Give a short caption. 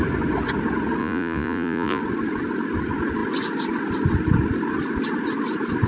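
Steady low background rumble.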